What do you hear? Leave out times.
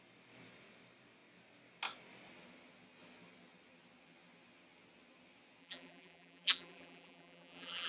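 Scattered sharp clicks at a computer desk.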